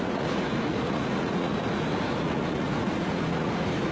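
A steady, even rushing noise with nothing standing out above it.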